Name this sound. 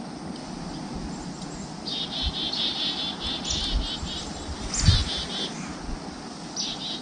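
songbird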